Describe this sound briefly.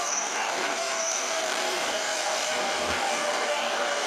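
Musashino Line 205-series electric commuter train pulling into the platform, its motor whine falling in pitch as it slows, over steady running noise of wheels on rail. Later a steady high tone holds, with a few brief high squeaks.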